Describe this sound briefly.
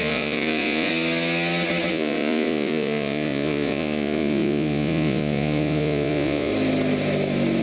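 Suzuki SV650's 645 cc 90-degree V-twin running on a rolling-road dyno.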